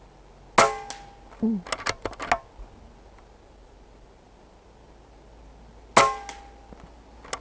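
Two shots from an Air Venturi Avenger .25 regulated PCP air rifle with a moderator, a dull crack about half a second in and another about five and a half seconds in, each with a short ringing tail. After each shot comes a quick run of clicks and clacks as the side-lever action is cycled to load the next pellet.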